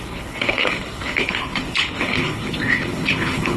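Tyrkisk Peber Hot and Sour hard candy being crunched between the teeth: irregular crisp cracks as the hard shell breaks. The loudest cracks come right at the start and about two seconds in.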